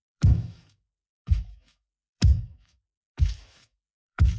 Sound effects > Human sounds and actions
Stompy Walk
steps of various intensity on a grimy floor steady and determined
footsteps, ground, walking, steps, wet, floor